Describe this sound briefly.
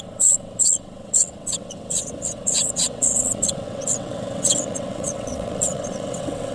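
Great tit nestlings begging: a continuous chorus of rapid, high-pitched cheeping calls while they are being fed.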